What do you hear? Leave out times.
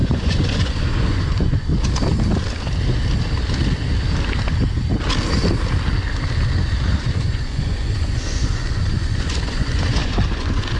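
Wind buffeting the microphone of a camera riding on a mountain bike descending a dirt trail at speed. Tyres run over hardpacked dirt and gravel, with scattered knocks and rattles from bumps and landings.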